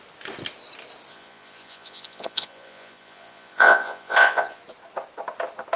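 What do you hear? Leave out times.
Spin-on oil filter on a Seat 1.6 MPI engine being twisted by hand.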